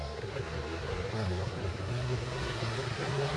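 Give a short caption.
Steady city-street background noise.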